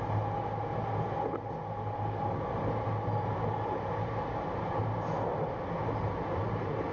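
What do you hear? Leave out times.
Running sound inside a JR West 321 series electric motor car (KuMoHa 321-10, Toshiba traction equipment) moving along the line: a steady rumble of wheels on rail with a low, even hum. A few short knocks and brief dips come through.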